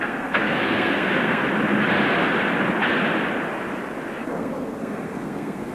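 Heavy steel plate mill machinery at the cross-cut shears: a loud, dense mechanical noise that comes in suddenly about half a second in and eases off after about four and a half seconds, heard through a thin, old film sound track.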